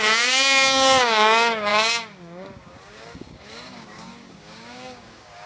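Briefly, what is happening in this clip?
Ski-Doo snowmobile engine revving hard in deep powder, its pitch rising and falling again and again as the throttle is worked. It grows loud in spells as the sled comes close and drops back between them.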